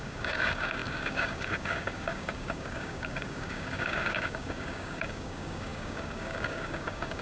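Rustling and light clicking as a braided rope is pulled in and coiled by hand, with one sharp click a little over halfway through, over a low steady rumble.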